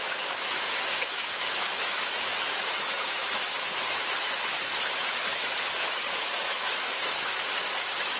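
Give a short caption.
Small forest stream splashing down a short rocky cascade: a steady rush of running water that holds even throughout.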